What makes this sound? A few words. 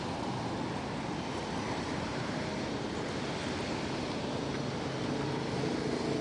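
traffic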